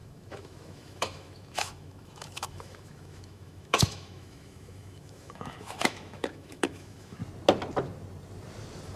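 A scattered series of small, sharp clicks and taps from a cigarette being handled and put to the lips. The loudest tap comes about four seconds in, and a quick pair of clicks follows near the end.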